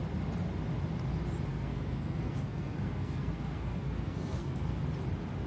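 Airliner cabin noise in flight: a steady low drone of the engines and airflow, picked up by a phone's microphone, with a few faint ticks.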